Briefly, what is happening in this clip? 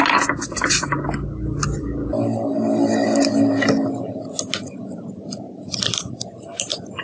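Irregular sharp clicks, crackles and scrapes of brittle burnt plastic, ash and dry husks as a fire-damaged radio's circuit board and wiring are pried out of its charred casing.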